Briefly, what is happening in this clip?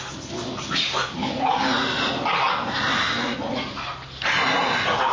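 Several boxer dogs in rough play, barking, whimpering and yipping in a near-continuous racket, mixed with the slaps and pats of a man's hands on them. The smacking sounds hard but is only play.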